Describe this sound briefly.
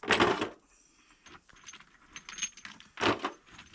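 Stones tossed one at a time into a metal pan, each landing with a sharp clatter, about a dozen over the stretch, with quieter scraping and shifting of rubble between.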